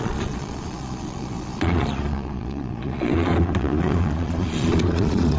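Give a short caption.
Split-body rear-loader garbage truck's diesel engine running, speeding up several times, while plastic carts knock and bang against the rear hopper as they are tipped by hand.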